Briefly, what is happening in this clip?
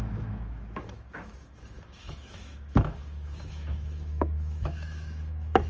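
Knife cutting food on a wooden board.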